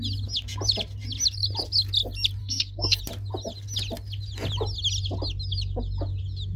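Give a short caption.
Domestic chicken chicks peeping continuously, many high, short, downward-sliding chirps overlapping in a constant chorus. Scattered sharp taps and a steady low hum run underneath.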